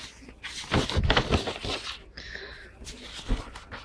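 Paper bills and envelopes being handled and shuffled by hand, the sheets rustling in several short bursts.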